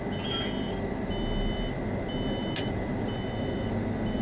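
Combine cab warning alarm beeping, a string of short high beeps: the monitor warns that the grain tank covers are not open. Under it the running engine and cab blower hum steadily, with a sharp click at the start and another about two and a half seconds in.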